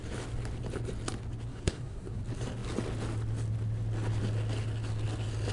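Fingers working a knife-sheath mounting clip behind MOLLE webbing on a nylon backpack: rustling fabric with a scattered series of light clicks and taps over a steady low hum.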